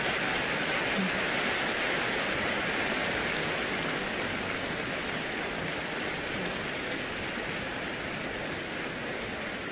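Large audience applauding, a steady wash of many hands clapping that slowly fades.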